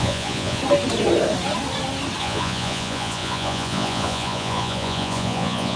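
Chickens clucking faintly, with a few short clucks about a second in and again near the end.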